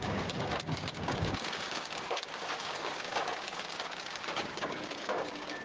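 Wind-driven rain and hail pelting a car's windshield and body: a steady hiss packed with many sharp, separate hits. A low rumble underneath cuts off suddenly about one and a half seconds in.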